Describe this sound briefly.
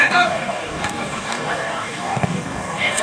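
Voices calling out across a football pitch.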